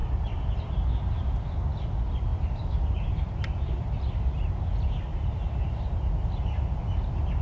陵水湖水鳥保護區, Lieyu Township - Waterfowl Sanctuary
Waterfowl Sanctuary, Birds singing, Forest, Wind
Zoom H2n MS +XY